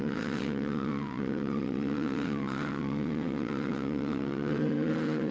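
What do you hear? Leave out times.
Benelli 600i's inline four-cylinder engine running through a loud aftermarket Ixil exhaust while the bike is ridden.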